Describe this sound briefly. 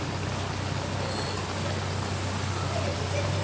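Fish and vegetable tagine simmering in a pan over a gas burner.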